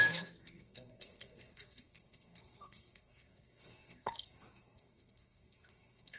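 A metal spoon clinks against a drinking glass of water a couple of times right at the start, ringing briefly. After that there are only faint light ticks and one small tap about four seconds in.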